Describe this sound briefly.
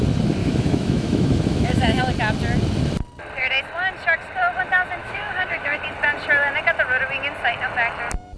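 Microlight trike's engine and pusher propeller running steadily in flight, with wind rush, loud in stretches that cut in and out abruptly. Quieter passages in between hold a faint wavering voice-like sound.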